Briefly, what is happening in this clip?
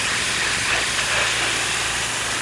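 Pressure washer jetting water onto brick planter walls and patio paving.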